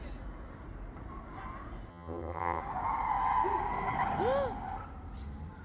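Car tyres squealing as a car corners hard at the junction, starting about two and a half seconds in and lasting a couple of seconds with a few short chirps, over steady street traffic rumble.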